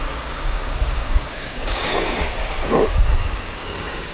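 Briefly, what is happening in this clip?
Inside a Volvo 730 semi truck's cab, the diesel engine runs with a low, steady drone as the truck rolls slowly.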